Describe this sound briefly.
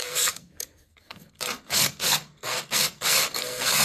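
Makita cordless drill boring through a steel panel with a larger bit, enlarging a smaller pilot hole. It starts with short stop-start bursts.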